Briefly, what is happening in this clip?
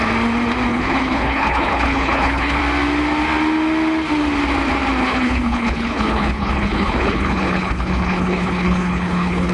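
Legends race car's Yamaha four-cylinder motorcycle engine running hard, heard onboard.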